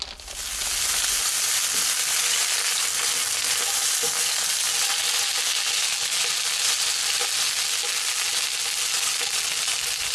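Pork sausages sizzling as they brown in a hot frying pan, a steady loud hiss that builds about half a second in and fades near the end.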